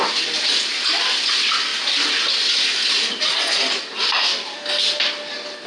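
Running water, with two sharp knocks, the louder one near the end.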